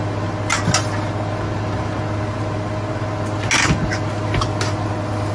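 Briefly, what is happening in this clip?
Metal tongs clinking against a stainless steel skillet as spaghetti is tossed in sauce: several short sharp clicks at irregular intervals.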